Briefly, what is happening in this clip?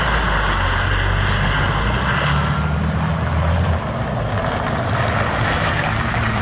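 2009 Mercedes-Benz Citaro G articulated bus with a Voith four-speed automatic accelerating hard under kickdown close by.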